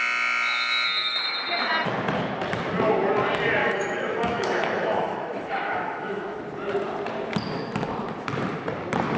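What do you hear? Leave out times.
Basketball bouncing on a hardwood gym floor during play, under spectators' and players' voices echoing in the gym.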